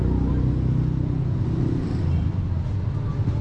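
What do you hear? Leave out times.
Busy street ambience: a steady low rumble of traffic from running and passing vehicles, with passers-by talking.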